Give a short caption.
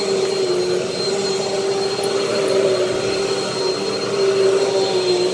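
Upright vacuum cleaner running with a steady motor hum and a high whine, its pitch dipping briefly a few times.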